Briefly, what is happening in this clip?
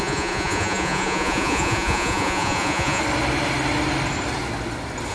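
Marcopolo New G7 coach's diesel engine pulling away and driving off, its note rising and falling as it goes.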